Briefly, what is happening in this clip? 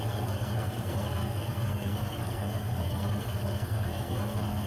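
Ford L9000's Detroit Diesel 6V92T, a two-stroke V6 diesel, running steadily with a deep, even hum just after a cold start.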